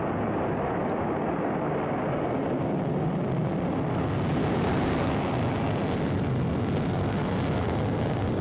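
Rokot launcher's first stage firing at liftoff and during the climb: a loud, steady rushing rumble, its hiss growing brighter from about three and a half seconds in.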